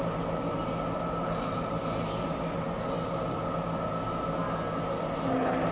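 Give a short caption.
Steady mechanical hum of a barbecue table's overhead exhaust hood fan.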